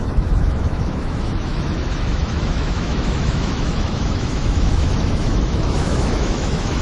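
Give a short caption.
Heavy breaking surf, a steady rumbling rush of whitewater, with wind buffeting the microphone.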